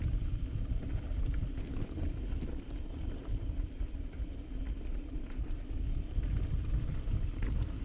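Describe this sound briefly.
Mountain bike riding down a rocky trail: tyres on dirt and rock, with a constant rattle of the bike over the bumps and heavy wind buffeting the microphone.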